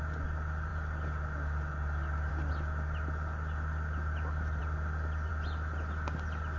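A steady low hum and hiss, with faint short bird chirps scattered throughout.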